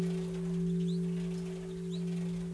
Rue du 13 Août, Tourouvre au Perche, France - Tourouvre au Perche - Église St-Aubin
Tourouvre au Perche (Orne)
Église St-Aubin
Volée cloche 3